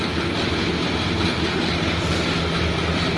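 Steady, even droning noise with a constant low hum underneath and no distinct knocks or clanks, like a running fan or ventilation drone.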